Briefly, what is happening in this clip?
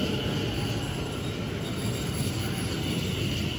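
Class 730 electric multiple unit pulling out of the platform and running past close by: a steady rumble of wheels on rail with a faint steady whine above it.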